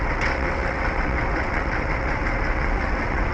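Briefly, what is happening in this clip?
Steady background noise: an even hiss over a low hum, with a faint steady tone.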